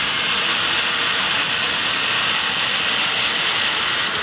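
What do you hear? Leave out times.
Southern Pacific GS-4 4-8-4 steam locomotive No. 4449 blowing steam from its open cylinder cocks: a loud, steady hiss that swells and eases.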